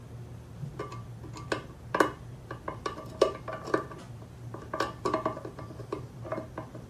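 Hand screwdriver working the screw of a nonstick frying pan's loose handle: irregular small metallic clicks and ticks, several a second, each ringing briefly in the pan. The screw will not tighten, which the owner puts down to stripped or jumped threads.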